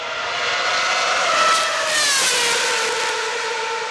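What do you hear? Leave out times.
2013 Formula 1 cars' 2.4-litre V8 engines at high revs as they pass the grandstand.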